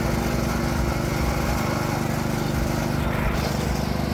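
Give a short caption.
Motorized sugarcane juice press running with a steady hum while its ribbed steel rollers crush cane stalks.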